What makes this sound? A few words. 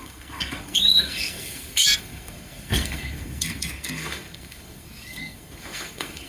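canary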